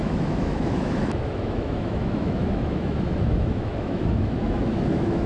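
City street ambience: a steady rumble of traffic with wind buffeting the microphone.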